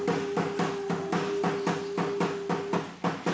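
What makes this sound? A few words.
drum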